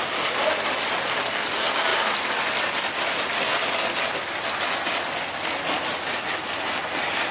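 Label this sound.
water spray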